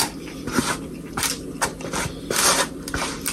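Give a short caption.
A person chewing crunchy raw vegetables (a beet and cucumber salad) close to the microphone.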